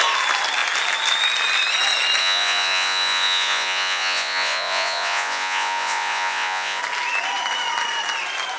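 Audience applauding steadily, slowly easing off.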